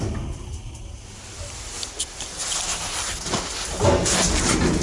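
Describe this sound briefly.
Electric passenger lift (1 m/s, 320 kg capacity) running, with a steady low rumble from the moving car and scattered clicks and rattles.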